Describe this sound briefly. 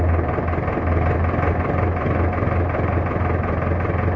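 Fordson tractor engine idling steadily, with a strong low beat, just after a cold start following three months standing unused through winter.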